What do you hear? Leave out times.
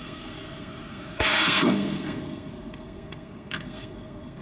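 Bag-on-valve aerosol filling machine venting compressed air.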